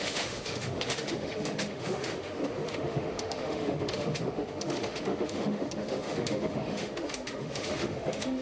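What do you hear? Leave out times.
Seibu Railway electric commuter train running along the track: a steady rumble of wheels and motors, with frequent clicks of the wheels passing over rail joints.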